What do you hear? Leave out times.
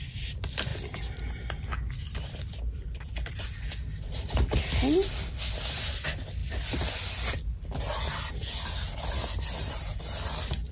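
Paper rustling and rubbing as hands smooth and press glued paper panels flat, with scattered short crinkles and taps from the paper being handled.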